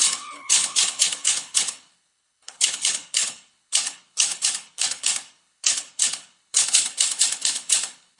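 Manual typewriter typing: quick runs of key strikes in short bursts separated by brief pauses, stopping about a second before the end.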